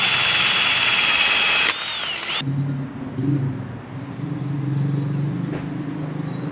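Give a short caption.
Cordless drill running with a steady high whine as it drives a screw into a plastic camera bracket.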